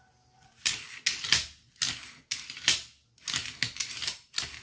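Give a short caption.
Metal clicking and clacking of a Toros Copolla TR12 shotgun's bolt carrier worked rapidly back and forth in its upper receiver against the recoil spring, spreading fresh lubricant along the rails.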